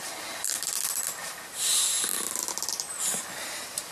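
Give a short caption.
Nylon cable ties being pulled tight, each giving a quick ratcheting zip.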